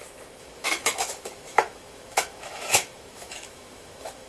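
Light rustling and a few sharp clicks and knocks of objects being handled and moved about, with a small cluster about a second in and single sharper knocks around two, two and a half and three seconds in.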